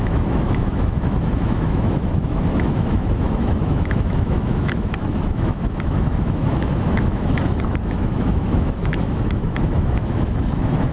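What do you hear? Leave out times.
Strong wind buffeting the microphone of a motorcycle riding on a loose gravel road, steady throughout, with the bike's engine and tyre noise beneath it and a scattering of faint ticks.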